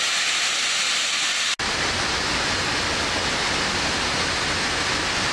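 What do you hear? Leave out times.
Loud, steady hiss of gas escaping from a gas pipe damaged when a bus crashed into it, a sign of an ongoing gas leak.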